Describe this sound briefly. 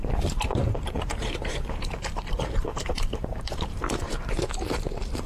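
A person eating close to the microphone: repeated bites and chewing, with irregular sharp clicks, a few of them much louder than the rest.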